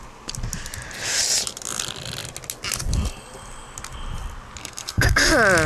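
Fingernails picking and scratching at tight plastic shrink wrap on a metal collector's tin: a string of small clicks and crinkles as the wrap resists coming off. A short vocal sound falling in pitch comes about five seconds in.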